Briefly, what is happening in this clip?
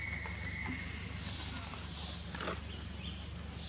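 Steady, high-pitched insect drone, with scattered short clicks and rustles of leaf litter.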